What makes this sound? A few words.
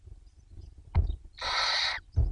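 barn owl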